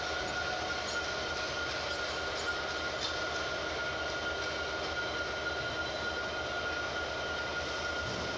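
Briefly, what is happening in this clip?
Steady industrial machinery drone in a locomotive repair shed, loud and even.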